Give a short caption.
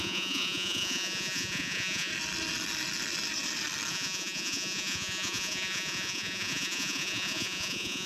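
Handheld electric rotary tool running at high speed, its small abrasive bit grinding rust off a steel hammer head, with a steady high whine.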